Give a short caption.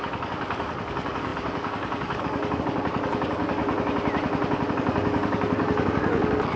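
A small engine running steadily with a fast, even chugging.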